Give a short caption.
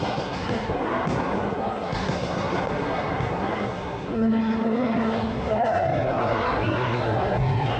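Many voices calling out and talking, echoing in a large sports hall, with scattered sharp thuds and slaps of kicks and punches landing in a Muay Thai bout.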